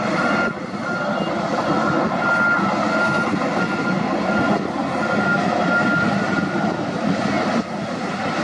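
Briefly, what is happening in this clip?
Diesel engines of a crawler bulldozer and a wheel loader working rock, running steadily with scattered knocks.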